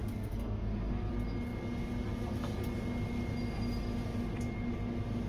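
Scania N230UD OmniDekka double-decker bus running, heard from inside the upper deck: a steady low engine and road drone with a thin high whine over it and a few light rattles from the body.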